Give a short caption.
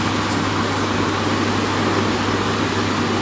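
A steady low hum with a constant hiss over it, unchanging throughout, like a fan or air-conditioner running.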